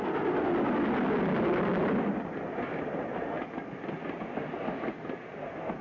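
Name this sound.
steam locomotive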